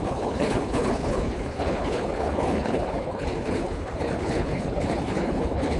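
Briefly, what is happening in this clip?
Mugunghwa-ho passenger train crossing a steel-girder railway bridge.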